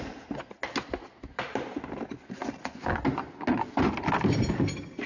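Hard plastic tool cases being handled and set down: a string of irregular clunks, clicks and rattles, the loudest about four seconds in.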